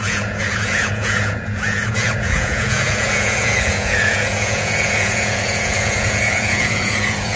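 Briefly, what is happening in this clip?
Electric drive motors and gearboxes of a radio-controlled construction model whining as it drives, the pitch wavering up and down with the throttle over a steady low hum.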